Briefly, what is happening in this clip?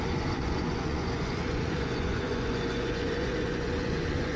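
John Deere 7830 tractor's 6.8 L diesel engine running steadily, with an even, unchanging drone.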